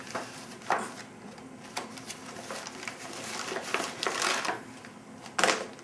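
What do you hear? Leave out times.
Thick plastic MRE bag and foil-laminate food packets rustling and crinkling as they are handled and pulled out, with a few sharper clicks and taps among the rustle.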